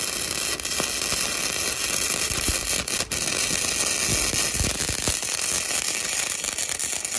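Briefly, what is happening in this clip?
Sustained crackling, hissing metalworking noise in long stretches, broken by a few short silent gaps.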